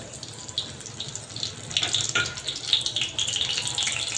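Besan-battered green chillies deep-frying in hot oil in a kadhai: a steady sizzle with dense crackling that grows louder about two seconds in.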